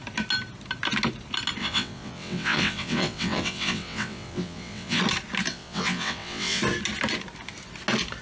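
Steel drill bits clicking and clinking against each other and their metal index case as they are pulled out and slotted back, in quick irregular clicks. There is a louder knock about five seconds in and another near the end as the case is handled.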